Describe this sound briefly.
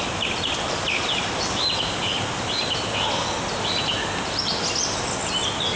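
Songbird singing faintly.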